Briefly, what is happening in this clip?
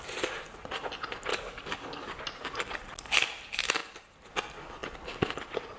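Close-miked wet chewing and lip-smacking while eating meat off the bone by hand.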